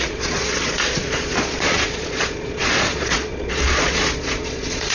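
Plastic bubble wrap being unwrapped by hand, crinkling and rustling, with a few sharp crackles, the loudest about five seconds in.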